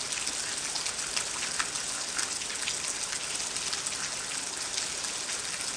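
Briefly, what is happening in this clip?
Steady rain falling: a dense, even hiss with scattered sharp ticks of individual drops striking a surface.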